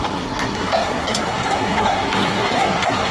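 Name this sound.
rooster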